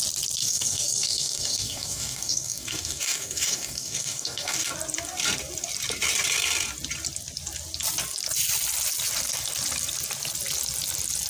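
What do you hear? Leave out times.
Fish frying in hot oil in a wok.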